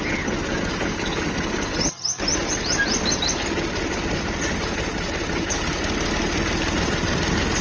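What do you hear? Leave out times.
Tractor's diesel engine running steadily as the tractor drives along a dirt track, heard from the driver's seat.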